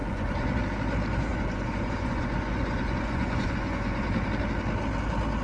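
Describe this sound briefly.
Boat's outboard motor running steadily, a constant low engine hum.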